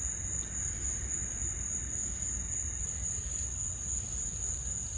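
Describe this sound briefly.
Crickets calling in one steady, high, unbroken trill, over a low background rumble.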